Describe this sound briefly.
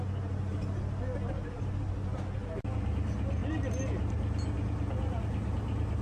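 An engine idling steadily close by, a low even hum.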